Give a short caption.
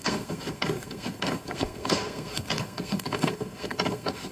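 A screw being driven by hand with a screwdriver into the carbon-fibre side skirt's fixing hole.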